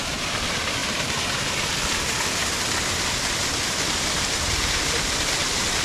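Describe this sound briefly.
Steady rush of a rain-fed waterfall cascading down a rocky hillside close to the microphone.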